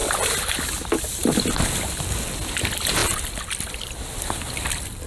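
Water splashing and dripping as a rainbow trout is scooped into a landing net and the net is lifted out of the water, with a few light knocks.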